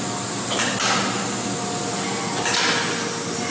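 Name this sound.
workshop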